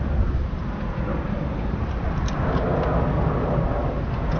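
Steady low outdoor rumble by the sea, with a few faint clicks.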